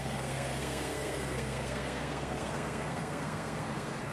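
DAF CF diesel tractor unit pulling a loaded multi-axle semi-trailer past and away, a steady low engine note under loud tyre and road noise.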